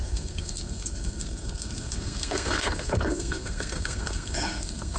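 Soft handling sounds as slices of bread are laid on top of sandwiches on a panini press: faint light taps and rustling, with one dull thump about two and a half seconds in.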